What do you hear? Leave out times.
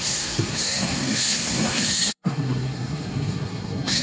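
Handheld fiber laser cleaning rust off steel: a steady, loud hiss.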